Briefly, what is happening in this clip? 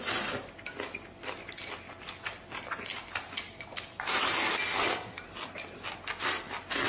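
A person eating tomato beef instant noodles.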